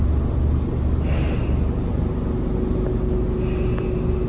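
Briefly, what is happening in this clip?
Tobu 9000 series electric train running in a tunnel, heard inside the passenger car.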